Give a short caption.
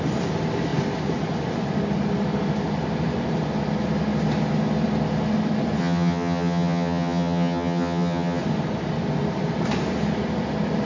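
Scania-chassis Wright Solar single-deck bus heard from inside the passenger saloon while under way: steady engine drone with road noise, and a few short knocks and rattles from the body.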